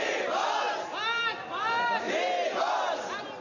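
A crowd of young men shouting together in repeated loud cries, many voices overlapping, fans cheering and chanting in a packed street crowd.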